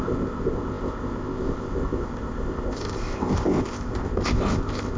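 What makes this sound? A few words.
handling noise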